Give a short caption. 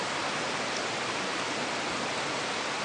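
Steady outdoor rushing noise with no clear pitch.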